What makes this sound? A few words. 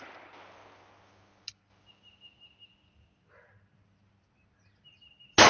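pistol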